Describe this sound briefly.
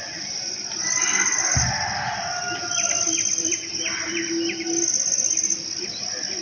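Roosters crowing several times over a steady, evenly pulsing insect chorus, with small birds chirping in between. This is early-morning outdoor ambience.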